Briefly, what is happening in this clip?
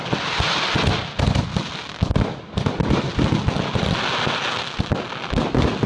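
Aerial fireworks going off in quick succession: a dense run of bangs, launch thumps and crackling bursts.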